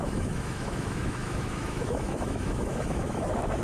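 Wind buffeting the microphone on a moving motorcycle, with the steady rumble of the ride underneath.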